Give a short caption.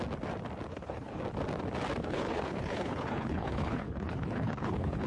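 Wind buffeting the microphone on a moving motorbike, with the motorbike's engine running underneath as a steady low rumble.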